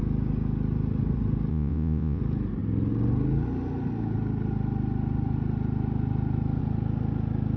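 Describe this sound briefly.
Predator 3000 Super Quiet inverter generator running with a steady low hum.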